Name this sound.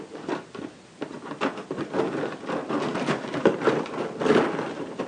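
rummaging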